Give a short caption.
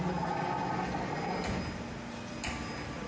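A CNC four-roll plate rolling machine runs with a steady hum as it rolls galvanized steel sheet.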